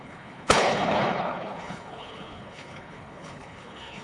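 A 3-inch sky shot firing: one loud bang about a second in, the lift charge sending the shell up out of its tube, echoing away over about a second.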